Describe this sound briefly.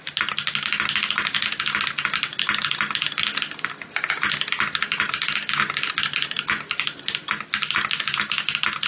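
Continuous fast typing on a Think6.5 V2 gasket-mounted mechanical keyboard with lubed and filmed Durock POM Piano Black switches, an FR4 plate and ePBT keycaps: a dense run of keystroke clicks.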